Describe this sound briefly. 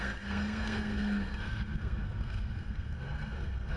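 Ski-Doo snowmobile engine running under way, its pitch rising and falling again and again as the throttle is worked.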